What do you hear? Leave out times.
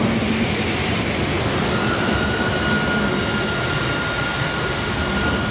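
Boeing 747's jet engines running with a high whine over a steady rumble.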